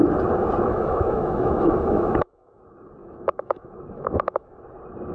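Muffled underwater sound from a submerged camera: a steady rush of water that cuts out suddenly about halfway through, followed by a few sharp clicks, before the rushing noise swells back in near the end.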